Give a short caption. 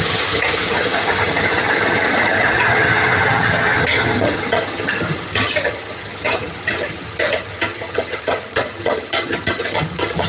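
Wet masala paste poured into hot oil in a kadhai.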